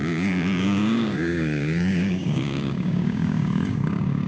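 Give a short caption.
Motocross dirt bike engines racing, their revs rising and falling unevenly.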